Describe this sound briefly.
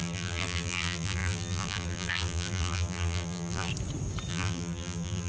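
Bare hands slapping and smoothing wet, muddy soil, making irregular wet squelches and pats.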